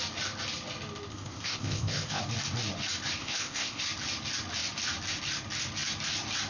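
Hands rubbing briskly back and forth over bare skin on the back of a leg during a massage: a rhythmic swishing of about four strokes a second, getting louder about two seconds in.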